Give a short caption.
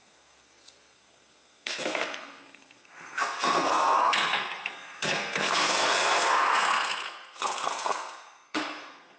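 Light metallic clicks and taps of hand tools at a car's front wheel hub.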